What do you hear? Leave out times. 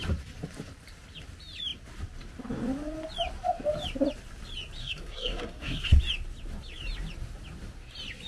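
A flock of young chickens calling: many short, high peeps throughout.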